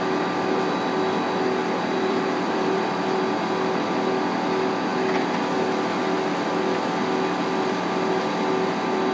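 Paper web-feed machine running steadily, drawing paper off a roll over rollers: an even mechanical whir with a constant hum.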